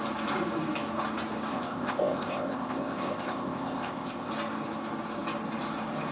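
Steady background hum and hiss of an old recording, with faint rustling as handout sheets are leafed through.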